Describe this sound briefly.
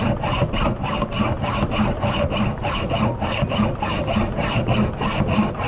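Hand hacksaw cutting through 3/8-inch square metal bar stock held in a vise, in steady, evenly spaced back-and-forth strokes.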